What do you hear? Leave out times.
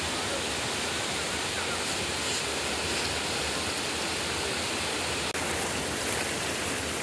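Fast, shallow river rushing over rocks: a steady, even wash of water noise.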